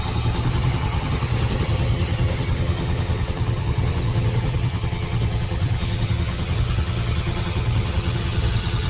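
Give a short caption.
Honda CBR500R parallel-twin engine idling steadily.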